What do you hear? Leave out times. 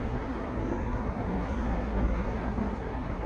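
Steady low rumble of city road traffic.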